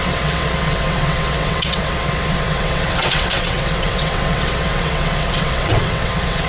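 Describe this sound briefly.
Plastic measuring spoons on a ring clicking and rattling, with the click of a honey squeeze bottle's cap, in scattered bursts over a steady background hum.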